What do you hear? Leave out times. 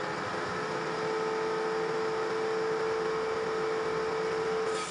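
Table saw with its blade mounted through a plywood bench top, running with a steady hum while ripping wood strips.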